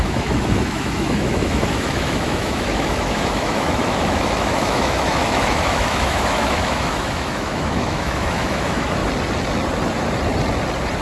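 Ocean surf breaking and washing up the sand in a steady wash, swelling a little around the middle, with wind rumbling on the microphone.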